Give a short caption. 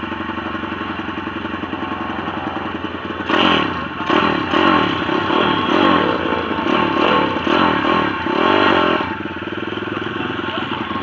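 Pit bike's small single-cylinder engine, heard close up: running with repeated short throttle blips.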